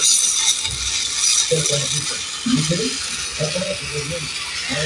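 Gas torch flame hissing steadily while an aluminium thermostat housing is welded with a filler rod. Under it, an irregular low rattling clatter comes and goes every second or so.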